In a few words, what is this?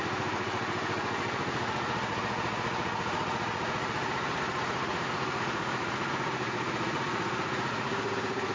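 motorcycle engine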